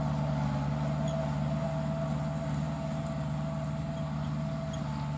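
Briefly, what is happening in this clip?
Kubota L5018VN tractor's four-cylinder 2.4-litre diesel engine running steadily under load while driving a rotary tiller through dry rice stubble.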